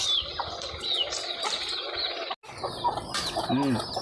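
Birds chirping over and over in short, hooked chirps, with a few sharp clicks now and then and a short lower call near the end.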